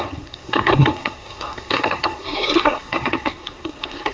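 Several short bursts of rapid clicking and light tapping, with a soft thump about a second in: handling noise from gear being moved around among a landing net and plastic bags.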